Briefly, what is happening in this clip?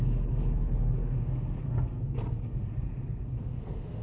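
Steady low rumble of a car's engine and tyres on the road, heard from inside the cabin, with a few faint ticks.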